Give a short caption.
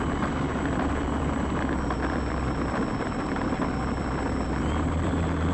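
Brushless electric motor and propeller of a HobbyKing TL2000 RC model plane running, heard from an onboard camera.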